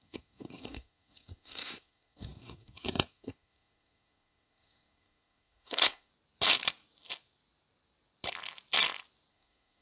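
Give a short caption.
An aerosol rust remover sprayed through a straw nozzle in a series of short hissing bursts onto a seized, rusted screw head.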